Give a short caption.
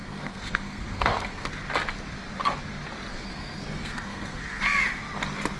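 Several short bird calls at irregular intervals, over a low steady rumble.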